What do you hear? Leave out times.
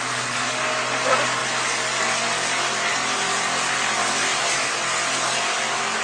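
Evinrude outboard motor running at a steady speed, driving the boat along, with water rushing in the wake.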